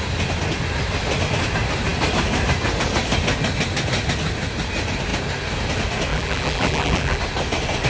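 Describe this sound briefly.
Empty steel coal cars of a long freight train rolling past, their wheels clattering over the rail in a steady, loud rumble.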